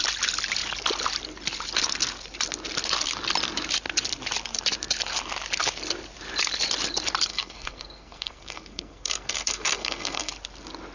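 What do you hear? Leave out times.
Footsteps crunching on loose shore pebbles, with irregular clatters and scrapes of stones underfoot.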